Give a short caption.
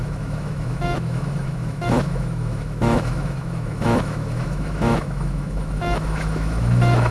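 Jeep engine running at low trail speed, a steady low drone.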